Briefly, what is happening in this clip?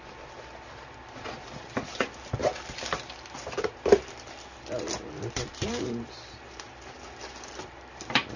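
A rolled diamond-painting canvas being handled and unrolled: rustling and crinkling of its plastic cover film and stiff backing, with scattered taps and clicks.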